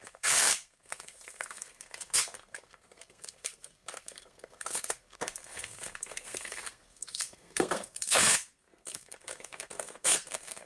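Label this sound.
plastic sheeting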